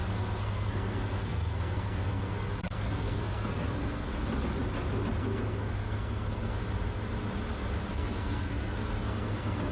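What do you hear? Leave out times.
Diesel engines running steadily as a log loader works its grapple over a loaded logging truck, the engine note rising and falling with the hydraulic load.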